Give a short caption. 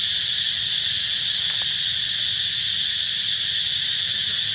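Steady, continuous drone of a forest insect chorus, several high-pitched layers held at an even level.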